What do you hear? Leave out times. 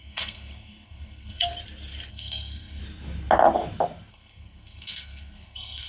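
Steel spoon clinking and scraping against a glass bowl and a steel strainer as soaked amla pieces are scooped across.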